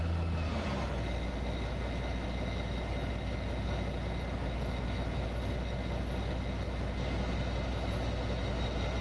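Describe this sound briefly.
Malaxa 1000 diesel railcar heard from the driver's cab while running, its engine giving a steady low drone over the rolling noise of the wheels on the track.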